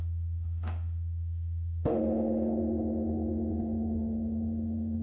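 Korean Buddhist temple bell (beomjong) struck once about two seconds in, ringing on with many steady tones that fade slowly. Under it runs the bell's deep hum, still sounding from the previous strike, with a few light knocks before the new stroke.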